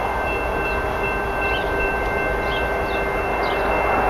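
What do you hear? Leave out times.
Level-crossing warning bell ringing steadily while an approaching CN freight train's rumble slowly grows louder.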